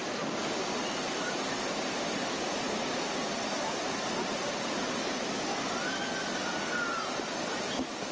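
Artificial rockwork waterfalls pouring into a pool: a steady, loud rush of falling water.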